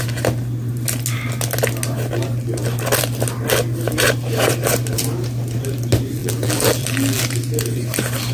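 A plastic mailer bag being cut with scissors and pulled open by hand: irregular crinkling and tearing with small sharp clicks, over a steady low hum.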